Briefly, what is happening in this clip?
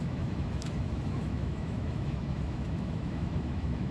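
Steady low rumble of a TGV high-speed train running at speed, heard from inside the passenger carriage, with a few faint clicks.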